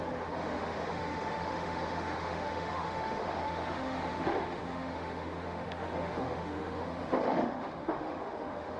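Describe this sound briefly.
Diesel engines of a Hitachi 350 hydraulic excavator and a dump truck running steadily.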